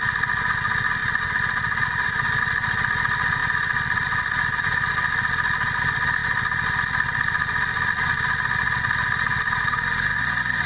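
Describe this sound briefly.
Adventure motorcycle riding over a gravel road with loud wind and road rumble.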